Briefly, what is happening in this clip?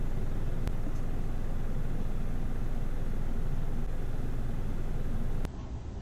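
Steady low rumble with a hiss and no turkey calls.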